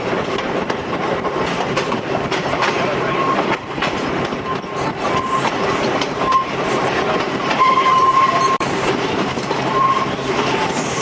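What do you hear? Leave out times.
Manx Electric Railway tramcar running along the track, heard from on board: a steady rumble and clatter of the wheels on the rails, with scattered sharp clicks and a high tone that keeps coming and going.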